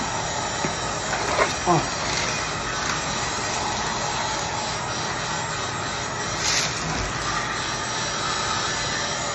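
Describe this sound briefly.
Electric heat gun running steadily, blowing hot air to shrink plastic wrap around a gift, with a few short rustles of the film.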